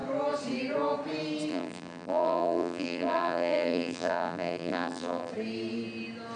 neoscenes: practice for Jon's 80th